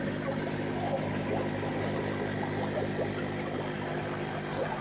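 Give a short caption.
Water churning and bubbling into a fish tank, with many small pops and splashes over a steady hum.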